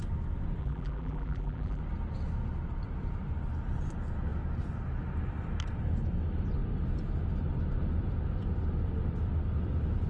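Steady low rumble of a car travelling at highway speed, heard from inside the car: road and engine noise. It grows slightly louder about halfway through.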